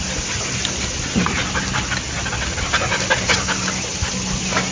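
Dogs and puppies panting faintly, with scattered light ticks.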